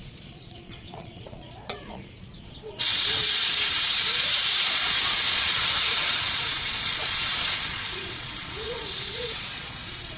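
Rice batter hitting a hot, oiled iron pan: a sudden loud sizzle about two and a half seconds in that slowly dies down as the pancake sets.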